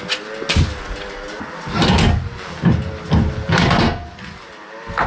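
Cut wooden slabs and blocks being handled and set down on the sawmill bed: a series of wooden knocks and clatters, loudest about two and three and a half seconds in. A steady engine hum sounds underneath.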